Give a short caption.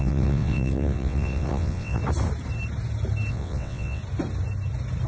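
Heavy diesel engines of bulldozers at work, their pitch rising and falling under load.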